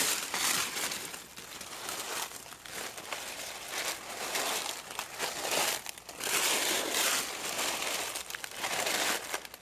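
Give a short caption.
Crinkling of a thin plastic bag and rustling of dry leaf litter, in irregular bursts, as wild mushrooms are picked and bagged.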